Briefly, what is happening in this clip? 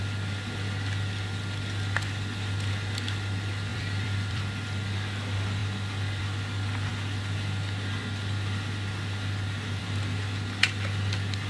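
Plastic RC toy excavator being handled, giving three sharp clicks.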